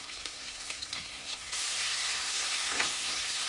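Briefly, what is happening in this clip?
Onions sizzling as they are sautéed in butter and olive oil in a pot, with clicks and taps of a utensil stirring them.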